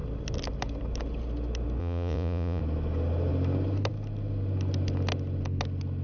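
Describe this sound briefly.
1997 Dodge Ram's 5.9 Cummins inline-six turbodiesel heard from inside the cab while driving off. The engine drone climbs under acceleration and drops back a couple of times. Many sharp clicks and rattles from the cab sit over the drone.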